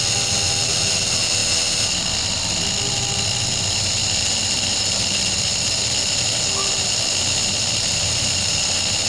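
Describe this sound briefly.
Small electric motor of a homemade rotary subwoofer spinning its fan disc.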